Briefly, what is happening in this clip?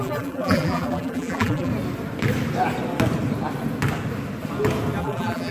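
Basketball bouncing on a hardwood gym floor during play, a run of sharp thuds at uneven spacing, with short high sneaker squeaks and the voices of players and spectators around it.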